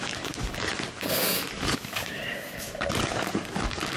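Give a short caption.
Wood-shaving bedding being spread and pressed by hand in a plastic cage tray: a continuous, irregular dry rustling and crunching of the shavings, with a few louder sweeps.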